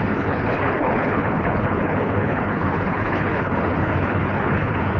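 Steady rumbling construction-site noise with one sharp knock about a second in, which rings briefly, heard as steel stressing cables are threaded into a concrete viaduct segment.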